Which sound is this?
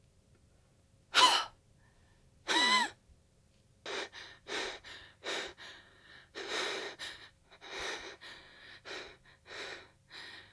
Sound effects > Human sounds and actions
Henchman #7 Fight Vocalizations
Send us what you use it in! We'd love to see your work. Check it out here!
combat, enemy, fighting, gasp, goon, Henchman, punch, thug